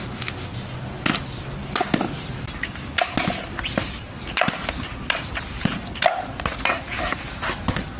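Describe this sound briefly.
Heavy cleaver chopping into the husk of a green coconut on a wooden stump, cutting its top open.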